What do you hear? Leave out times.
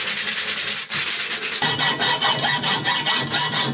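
Rust being hand-sanded off a mattock's steel blade with an abrasive sponge: a loud, steady scraping, cut into several takes.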